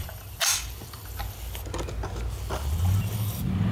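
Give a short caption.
Sharp metallic clicks and knocks of an AR-15 rifle being handled, over a low, uneven rumble.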